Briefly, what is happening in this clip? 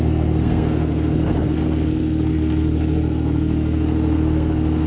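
Fishing boat's engine running at a steady pitch, a constant low drone with a hiss of wind and water over it.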